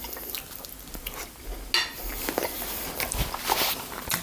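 Close-miked eating sounds of a person sucking sour cream off a fork: wet lip smacks and chewing, with sharp mouth clicks about two seconds in and just after four seconds.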